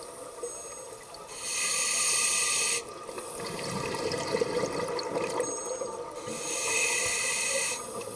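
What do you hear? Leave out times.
Scuba diver breathing underwater through a regulator.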